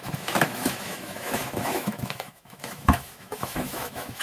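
A cardboard box being pulled open by hand, its flaps and polystyrene packing peanuts rustling and scraping in small irregular clicks. A single knock comes about three seconds in.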